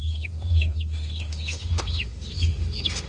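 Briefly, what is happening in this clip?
Young chicks peeping continuously.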